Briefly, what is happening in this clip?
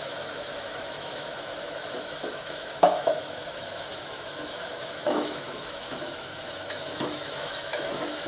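Vegetables and freshly added ground masala paste sizzling steadily in an open pressure cooker on a gas stove.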